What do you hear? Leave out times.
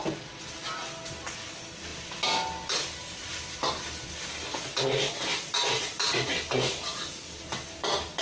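Metal spatula scraping and knocking against a stainless steel wok while stir-frying rice, in irregular strokes.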